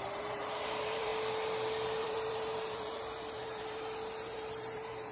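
Intex PureSpa control unit's bubble blower starting up to inflate the spa through the inflation hose. Its motor rises in pitch over about half a second as it spins up, then runs steady with a rush of air.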